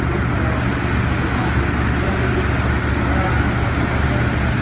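HO scale model freight train's cars rolling steadily along the track, giving a continuous rumble with a low hum.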